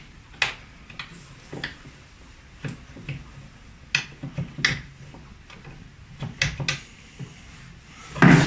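Scattered light metallic clicks and taps of a 2014 Polaris RMK's chain case gears and chain being handled by hand, with one louder clunk near the end.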